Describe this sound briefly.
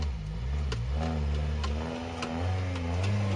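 Off-road 4x4's engine revving up and down under load.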